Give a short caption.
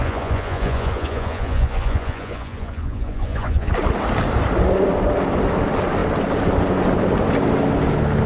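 Water splashing and wind noise as an amphibious electric vehicle drives from the shore into a lake and swims out.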